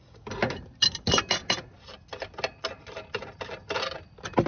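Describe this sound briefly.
Irregular metal clinks, knocks and clatter as scrap antenna parts and brass connectors are handled and taken apart by hand.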